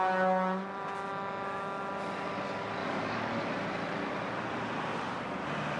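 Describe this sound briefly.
A convoy of lorries drives past with engines and tyres running.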